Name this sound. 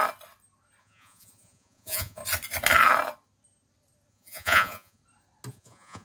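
spoon scraping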